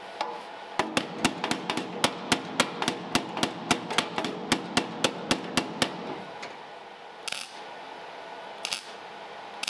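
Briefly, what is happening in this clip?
Metalwork on a steel car firewall being plug-welded in.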